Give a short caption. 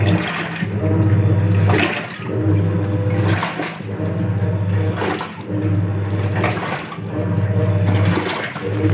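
Denpoo DWF-073HT top-loading washing machine agitating a load.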